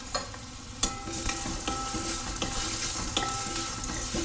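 Chopped onions sizzling in hot oil in a metal kadai while a metal spatula stirs them, clicking and scraping against the pan from about a second in.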